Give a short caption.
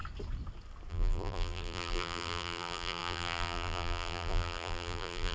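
Water pouring from a plastic jerry can into a collapsible fabric bucket.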